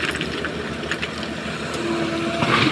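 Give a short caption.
Sany excavator working a rock pile: its engine and hydraulics run with a tone that comes and goes, under loud crunching and clattering of broken stone in several bursts as the bucket digs into the pile and dumps into a dump truck's bed.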